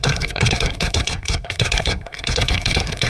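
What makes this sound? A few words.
typewriter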